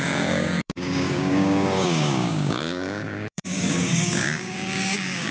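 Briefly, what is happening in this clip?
Motocross dirt bike engines revving hard and falling away, the pitch climbing and dropping again and again as the bikes ride the track.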